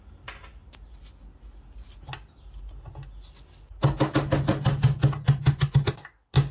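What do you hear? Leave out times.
Hand tools and metal parts during the disassembly of a Roulomat Senior 60 coin-counting machine.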